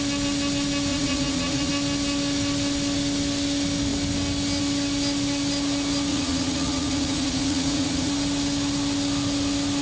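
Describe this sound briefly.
CNC milling machine's spindle and cutter milling a metal cylinder head: a steady high whine over a constant hiss.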